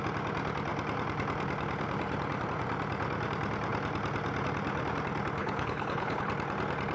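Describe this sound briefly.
Small boat's engine running steadily at an even pace.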